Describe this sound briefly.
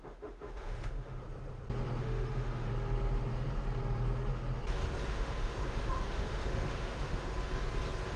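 John Deere 5085M tractor's diesel engine starting, heard from inside the cab.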